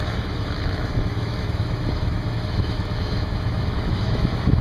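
ATV (quad) engines running at a distance, a steady low rumble.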